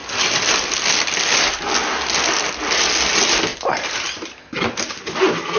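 Cardboard box lid and clear plastic bags of building bricks being handled: the bags crinkle and rustle, with some loose bricks shifting inside.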